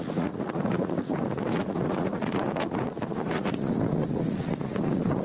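Strong wind blowing straight across the microphone: loud, gusting buffeting with rapid crackles.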